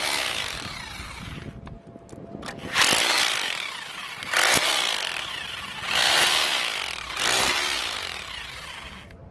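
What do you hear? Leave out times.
Teeno SDS-Plus rotary hammer (3 J) in hammer-only mode, driving a flat chisel into a concrete block and chipping it away.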